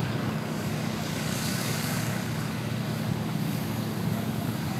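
An engine running steadily at idle, a low even hum with no revving.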